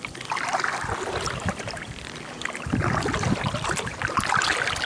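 Water lapping and splashing against a plastic kayak's hull on choppy water, with wind rumbling on the microphone from about three seconds in.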